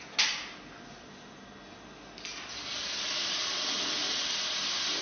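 Brother industrial single-needle lockstitch sewing machine running at speed as fabric is stitched: a steady high whir that starts about two and a half seconds in and stops near the end. A single sharp knock comes about half a second in.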